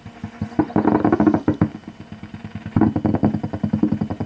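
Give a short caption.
Electrical interference from a turntable picked up by a vintage tube AM radio tuned to 600 AM: a rapid pulsing buzz from the radio's speaker.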